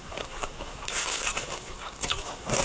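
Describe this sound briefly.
Close-miked chewing and biting of spicy stir-fried squid and pork belly, with many sharp wet mouth clicks.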